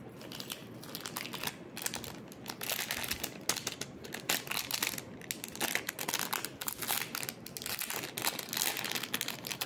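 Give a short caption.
Plastic packaging and bubble wrap crinkling in irregular rustles as hands unwrap a small item.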